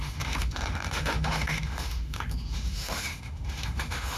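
Paper pages of a scenario booklet being turned and handled: faint rustles and light ticks.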